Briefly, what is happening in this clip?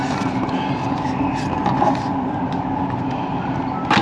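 Hands handling a thermostat's plastic trim plate and mounting parts.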